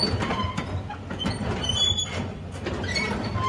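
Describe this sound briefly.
Doosan DX225LC crawler excavator at work: its diesel engine runs steadily and swells in several louder stretches as it takes hydraulic load, while the steel tracks and linkage clank and knock.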